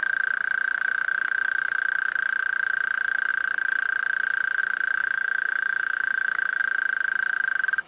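Mole cricket singing: one continuous, steady high-pitched trill, made by rubbing its forewings together, that stops abruptly about seven and a half seconds in.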